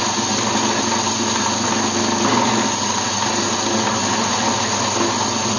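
AIP-10 perga extraction machine running steadily while it beats frozen perga comb cuttings apart and separated perga granules pour from its chute into a bucket: an even, loud mechanical noise with a faint steady hum underneath.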